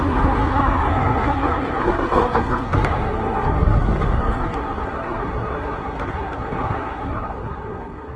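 Motorcycle running along a loose gravel dirt road, with engine, tyre and wind noise, and a couple of sharp clicks a few seconds in. The sound fades steadily as the bike slows toward a stop near the end.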